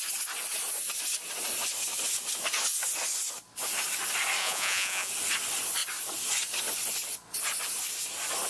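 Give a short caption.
Compressed air from a coiled-hose blow gun hissing in long blasts, with two short breaks, blowing dust and debris out of a propane mosquito trap.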